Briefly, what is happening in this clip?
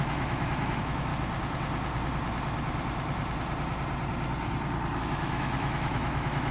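Hyundai wheeled mini excavator's diesel engine running steadily while the machine works, with a higher working sound that swells and eases.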